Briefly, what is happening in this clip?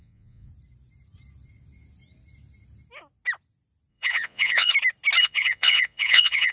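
Male grey francolin calling: a few single sharp notes.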